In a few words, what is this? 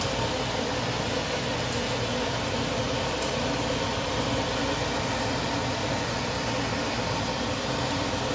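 machine hum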